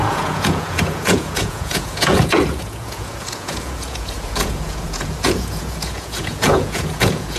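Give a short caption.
Knife slicing the rind off a whole pineapple in downward strokes, with scattered sharp knocks and scrapes.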